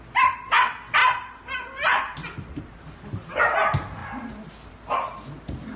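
Dogs yelping and barking in rough play, with a quick run of short, sharp yelps about half a second in and more cries spaced through the rest.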